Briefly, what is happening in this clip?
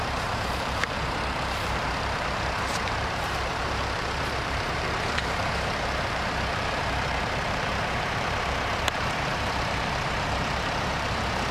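Engines of a slow parade of tractors, cars and a fire engine running close by, a steady drone with horns tooting.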